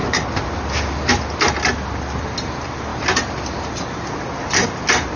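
Short, irregular clicks and scuffs from two dogs tussling over a toy on wood-chip mulch, about ten in all, the loudest near the end.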